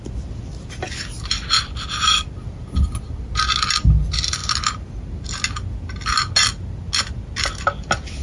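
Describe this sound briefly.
Dry cloves rattling and clinking in a small stainless-steel bowl in a string of short, uneven bursts, after a couple of soft knocks on the wooden board.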